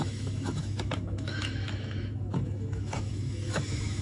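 A handful of sharp plastic clicks and taps as silver coins in plastic capsules are set into the slots of a velvet-lined presentation case, the loudest about two and a half and three seconds in, over a steady low hum.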